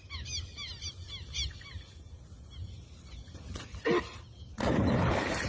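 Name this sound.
capybara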